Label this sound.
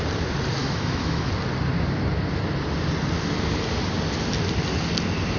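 traffic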